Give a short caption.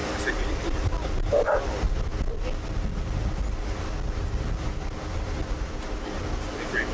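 Outdoor ambience of a low, uneven rumble and a faint steady hum.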